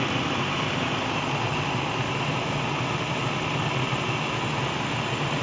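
Countertop blender running steadily on high, its blades churning blueberries, milk and cream cheese into a smoothie.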